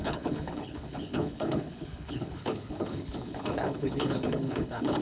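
Long metal rod pushed through a plastic car grille, scraping and clicking irregularly against the grille and the parts behind it.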